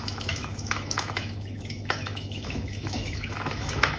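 Milk pouring from a carton into a stainless steel saucepan, a faint liquid splashing with a few light clicks, over a steady low hum.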